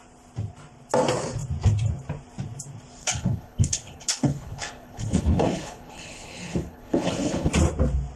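Kitchen handling noises: a series of knocks and clatters about once a second, with a stretch of rustling near the end, over a faint steady hum.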